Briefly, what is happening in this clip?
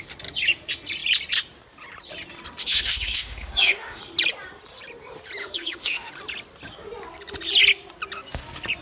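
A flock of budgerigars chirping and chattering in many short, high calls.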